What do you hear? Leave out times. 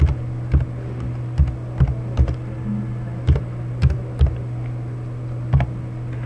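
Computer keyboard being typed on in irregular runs of keystrokes with short pauses between, over a steady low hum.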